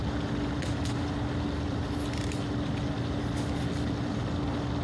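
A BB gun firing, heard as one sharp click about half a second in with a fainter click right after, over a steady outdoor background hum with a constant low drone.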